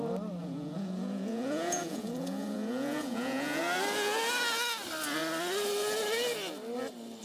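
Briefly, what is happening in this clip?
Competition cars' engines revving hard and dropping back again and again as they accelerate and brake between slalom gates. The pitch climbs and falls with each gate.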